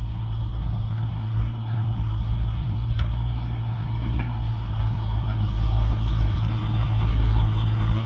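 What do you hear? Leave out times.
Kubota M6040 SU tractor's four-cylinder diesel engine running steadily under load while it pushes soil with its front blade.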